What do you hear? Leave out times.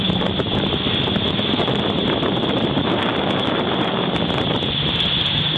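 Jet ski engine running steadily at speed, mixed with wind buffeting the microphone and rushing water.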